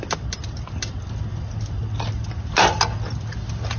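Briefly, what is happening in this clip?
Campfire crackling with scattered small pops.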